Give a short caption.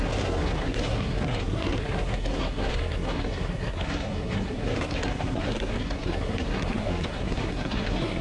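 Motorcycle riding with heavy wind noise buffeting the mounted camera's microphone over the engine, whose note rises and falls slowly as the bike changes speed through the bends.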